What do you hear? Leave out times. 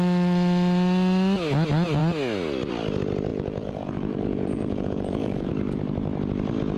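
Stihl chainsaw cutting through a pine trunk at high revs.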